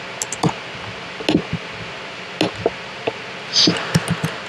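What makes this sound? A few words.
computer mouse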